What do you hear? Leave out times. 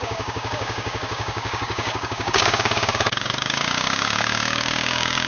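ATV quad-bike engine running with a fast pulsing chug.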